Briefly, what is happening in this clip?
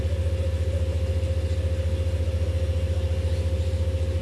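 A steady low droning hum with a fast, even flutter, and a faint steady higher tone above it.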